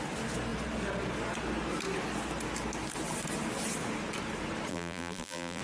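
Steady low background rumble with a few short, light clicks, the sharpest near the end.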